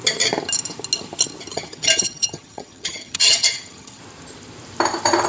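Chunks of raw potato being tipped into a steel pressure cooker of browned minced meat: a run of sharp metal clinks and clatter as they strike the pot and the steel spoon, with a short scraping rustle near the end.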